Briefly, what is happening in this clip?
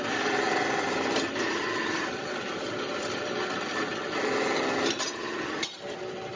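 Factory workshop noise of power tools and machinery working metal, a shifting hum over a noisy background, broken by scattered sharp knocks and clicks.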